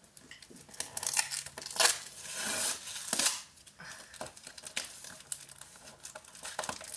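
Packing tape being pulled and torn off a taped package box, in irregular bursts of ripping and crinkling, the loudest rips in the middle.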